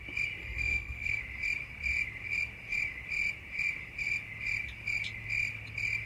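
Cricket chirping faintly and steadily, about three even chirps a second on one high pitch, with a low steady hum beneath.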